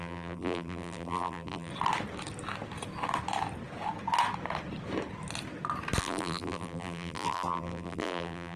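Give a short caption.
Close-up chewing of pieces of baked terracotta clay pot.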